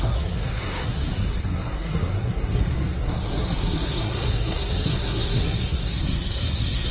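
Steady low rumble of a vehicle ride along a street: engine and road noise, with a steady high hiss joining about three seconds in.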